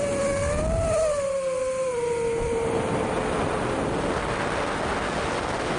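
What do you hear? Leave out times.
Long-range quadcopter's brushless motors whining over a steady rush of wind, the pitch drifting with throttle.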